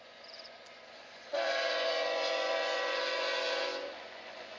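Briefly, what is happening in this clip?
A BNSF GE diesel locomotive's multi-note air horn sounding the grade-crossing signal of two long blasts, a short one and a long one, the standard warning for a road crossing ahead. Two more long, louder blasts follow as the train draws closer.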